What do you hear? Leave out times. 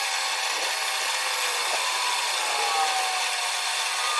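Metal-cutting bandsaw ripping through an annealed, soft damascus steel billet under flood coolant: a steady whine and hiss of the blade in the cut.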